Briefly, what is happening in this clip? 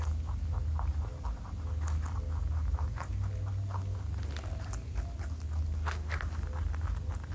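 Rabbits chewing and crunching carrot and cabbage leaf close to the microphone: a fast, steady run of small crisp crunches. A steady low hum runs underneath.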